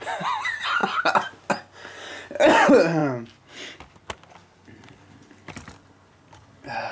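A man coughing and clearing his throat, with a few sharp clicks and knocks of metal suspension parts being handled on a bench.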